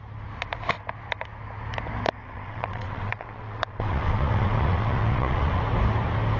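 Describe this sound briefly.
Steady low rumble of street traffic.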